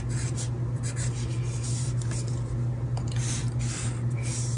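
Pencil writing and drawing on paper: a run of short, scratchy strokes as letters and a line are drawn, over a steady low hum.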